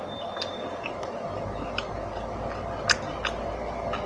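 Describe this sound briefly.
A man chewing deep-fried snacks with his mouth closed.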